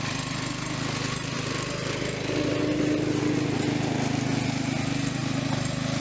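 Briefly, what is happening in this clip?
Small engine of a 7.25-inch gauge miniature locomotive running steadily with a fast, even chugging beat.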